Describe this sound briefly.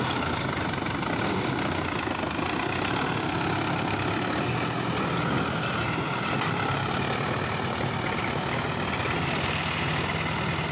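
Sonalika DI 60 tractor's diesel engine running steadily under heavy load as it strains to haul a loaded trolley out of soft mud, front wheels reared up off the ground.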